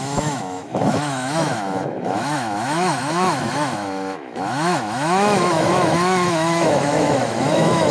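Chainsaw cutting into the trunk of a Douglas fir, its engine pitch swinging up and down as the chain works through the wood. About four seconds in it eases off for a moment, then runs at a steadier high speed.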